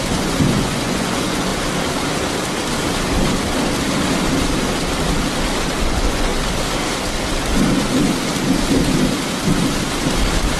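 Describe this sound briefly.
Heavy rain falling steadily in a thunderstorm, with three low rolls of thunder.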